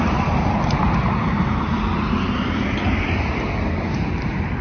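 Road traffic: a vehicle passing along the street, its steady rushing noise slowly fading away.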